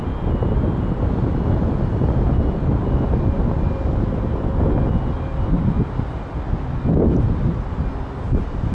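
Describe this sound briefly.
Wind buffeting an action camera's microphone high on an open iron tower.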